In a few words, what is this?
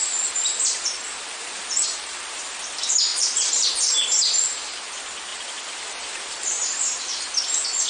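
birds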